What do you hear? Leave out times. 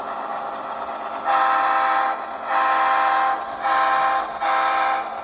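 Athearn HO scale GP7u model locomotive's Tsunami2 DCC sound decoder playing a diesel engine running with a chime air horn over it. The horn gives long, long, short, long blasts, the grade-crossing signal.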